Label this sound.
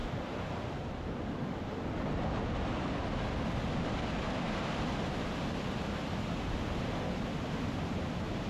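ocean waves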